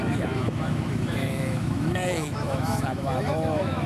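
A man talking over a steady low rumble of motorcycle engines running in the background.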